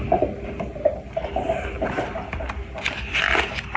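Pages of a picture book being handled and turned: faint paper rustles and small clicks, with a louder rustle of the page turning about three seconds in.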